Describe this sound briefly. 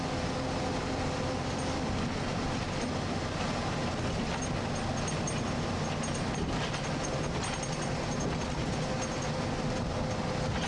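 Steady engine and road noise inside the cab of a large road vehicle cruising along a highway, with a constant droning hum and no let-up.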